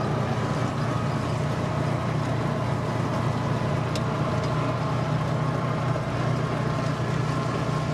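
Off-road buggy driving at a steady speed over a gravel track: an even engine drone with tyre noise, heard from inside the open cab.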